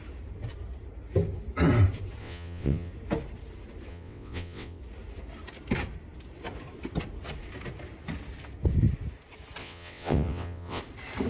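Footsteps going up bare wooden stairs and onto old floorboards: irregular thumps and knocks, often about a second apart.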